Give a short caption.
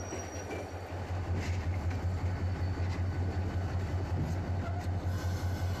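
Diesel-electric locomotive rolling slowly over points and rail joints, its wheels clacking in a rhythm.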